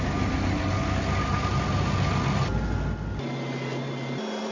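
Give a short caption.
Heavy engine running steadily, the tractor and TMR mixer at work processing bales.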